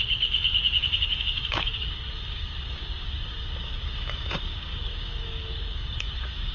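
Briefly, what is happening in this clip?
Insects trilling.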